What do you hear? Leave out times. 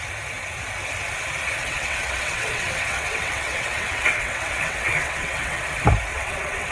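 Pork and garlic sizzling steadily in a hot aluminium wok.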